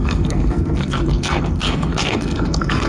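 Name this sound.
dog chewing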